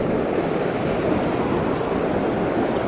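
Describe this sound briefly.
River water rushing steadily over a shallow rocky riffle.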